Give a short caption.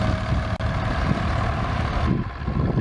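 Tractor diesel engines running steadily while pulling ploughs.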